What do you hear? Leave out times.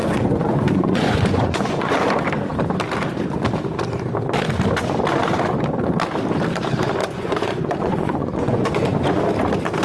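Inline skate wheels rolling on pavement and wooden decking, with sharp knocks of landings and impacts on wood.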